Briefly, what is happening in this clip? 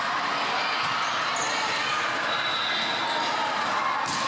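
Indoor volleyball in a large hall: a steady hubbub of player and spectator voices.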